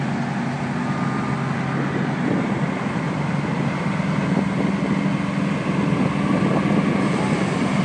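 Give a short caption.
Diesel engines of big-rig trucks, among them a Kenworth and a Peterbilt prime mover, running steadily as the trucks drive slowly past one after another; the deep engine note changes as one truck gives way to the next.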